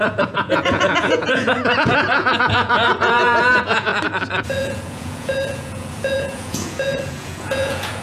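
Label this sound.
laughter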